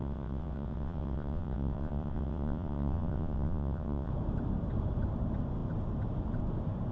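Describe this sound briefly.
Car road and engine noise heard from inside the cabin: a steady low rumble that changes abruptly several times.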